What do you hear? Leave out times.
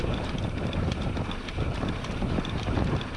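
Wind rushing over an action camera's microphone together with mountain bike tyres rolling fast over a chalk gravel track, a steady noise full of small crunches, crackles and rattles.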